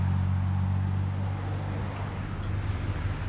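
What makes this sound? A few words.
vehicle engine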